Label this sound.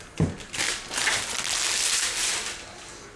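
card pack wrapper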